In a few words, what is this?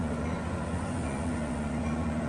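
diesel locomotive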